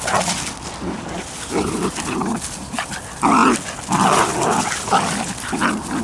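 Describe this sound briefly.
Bedlington Terriers, a mother and her puppies, vocalising during rough play.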